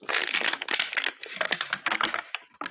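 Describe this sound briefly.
Plastic crackling and crinkling as an LOL Surprise ball is pried apart by hand and its plastic wrapping torn, a dense run of rapid crackles.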